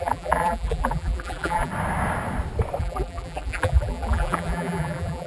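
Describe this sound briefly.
Kayak paddling: paddle blades splashing and water sloshing along the hull of a sea kayak, heard close from the bow deck.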